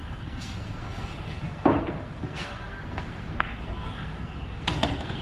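A few sharp clicks of pool balls and cue on a pool table, the loudest about one and a half seconds in and another near the end, over a low steady background hum.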